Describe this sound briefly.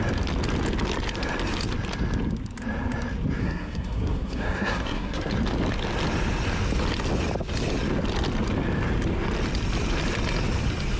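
Wind buffeting the microphone while a mountain bike rolls along a dirt trail, a steady rushing noise with occasional clicks and knocks from the bike.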